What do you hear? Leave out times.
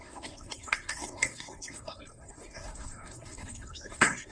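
A few faint clicks and taps of a spoon against a glass bowl and a metal pot as curd is spooned into the chicken.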